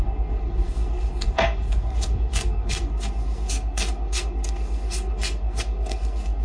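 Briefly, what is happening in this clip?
A tarot deck being shuffled by hand.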